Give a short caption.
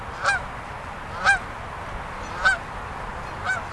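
Birds calling.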